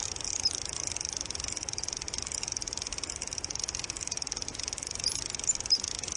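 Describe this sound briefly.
Spinning reel being cranked while playing a hooked carp.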